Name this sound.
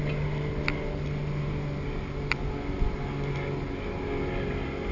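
boat engine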